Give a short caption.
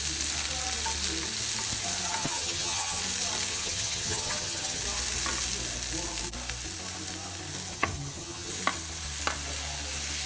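Garlic cloves and dried red chillies sizzling in hot oil in an aluminium pan on a gas burner, stirred with a wooden spatula that clicks against the pan now and then.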